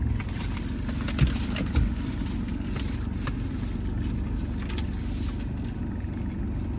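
Low steady rumble of a car's engine and tyres heard inside the cabin as it creeps along, with two short knocks about a second and a half and two seconds in.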